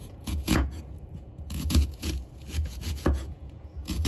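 A kitchen knife slicing through a raw onion and knocking on a wooden cutting board, in a few separate, irregular strokes.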